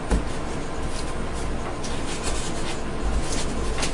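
Black foam packing inserts being pulled and worked out of a 3D printer's frame: irregular rubbing and scraping strokes, with a light knock about a third of a second in and another near the end.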